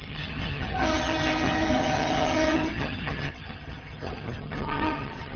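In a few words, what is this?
train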